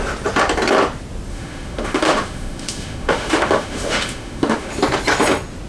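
Plastic board-game miniatures being set down into a plastic box insert tray, clicking and clattering in several short clusters of knocks.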